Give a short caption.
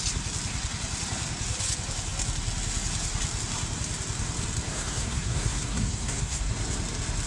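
Small engine-driven power sprayer running steadily, with the hiss of its high-pressure water jet as it douses smouldering burnt bamboo.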